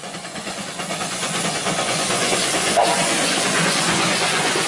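Steam locomotive running past, its steam hissing steadily; the sound grows louder over the first two seconds and then holds.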